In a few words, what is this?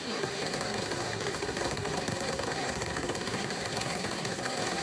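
chainsaw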